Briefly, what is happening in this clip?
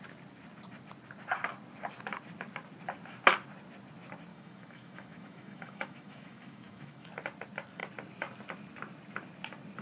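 A greyhound nosing a plastic Nina Ottosson Tornado dog puzzle: irregular light clicks and taps of the stacked plastic layers being pushed and knocked, some in quick clusters.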